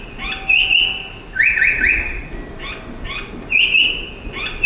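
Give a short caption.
Recorded bird chirps played as a train-station stair-location cue for vision-impaired travellers.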